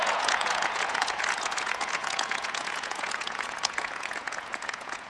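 A large crowd applauding, with a burst of cheering at the start; the clapping fades away gradually.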